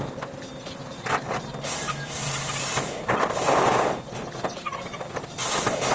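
Cordless drill driving screws into corrugated metal roofing in short bursts, a few seconds apart.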